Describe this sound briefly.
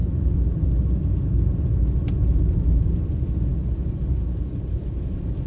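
Steady low rumble of a car driving on a wet road, heard from inside the cabin: engine and tyre noise.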